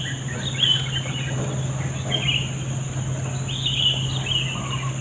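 Birds calling with many short, falling chirps, over a steady high-pitched insect drone.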